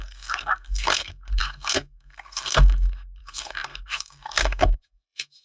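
Clear plastic sticker-book sleeves and sticker sheets crinkling and rustling as they are handled, in a run of short, irregular crackly bursts. The crinkling stops shortly before the end, and one sharp click follows.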